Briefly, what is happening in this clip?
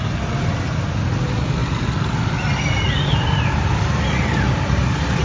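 Street noise dominated by a steady low rumble of engines and passing traffic.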